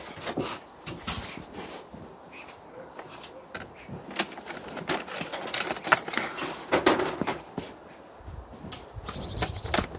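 Metal chain clinking and rattling as it is laid across a sheet-metal hive roof, with scattered light knocks and scrapes.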